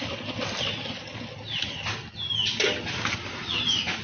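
Small birds chirping over and over, short quick chirps that fall in pitch, a few a second, over the faint splash of milk poured from a metal pail through a strainer into an aluminium pot.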